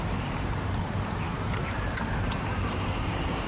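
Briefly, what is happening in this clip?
Baby macaque sucking on a milk bottle: scattered small clicks and faint squeaks over a steady low background rumble.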